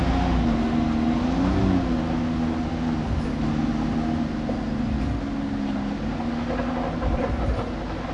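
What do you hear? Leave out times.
Can-Am Maverick X3's three-cylinder turbocharged engine running while the machine is driven.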